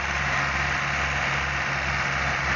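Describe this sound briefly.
Massey Ferguson tractor's diesel engine working hard under heavy load, pulling a loaded sugarcane trolley so hard the front wheels lift.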